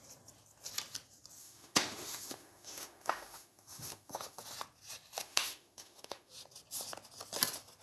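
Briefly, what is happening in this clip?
Scissors cutting paper in a run of short, irregular snips, with the paper rustling as it is handled.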